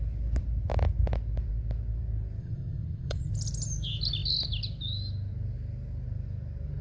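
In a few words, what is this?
bird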